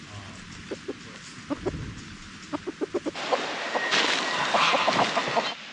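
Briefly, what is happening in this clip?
Backyard chickens clucking softly as they forage.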